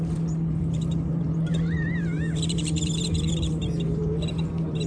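Steady hum of a boat engine out on the lake. Birds call over it: a warbling whistle about two seconds in, then a run of rapid high chirps.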